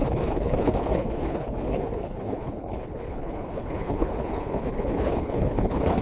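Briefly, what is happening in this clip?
Aprilia Sportcity Cube 250 scooter on the move.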